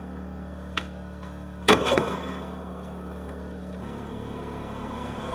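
Skateboard coming down on a concrete bowl after an air: one loud sharp impact of wheels and deck on the concrete a little over one and a half seconds in, with a short rattling roll after it. A small click comes about a second before it.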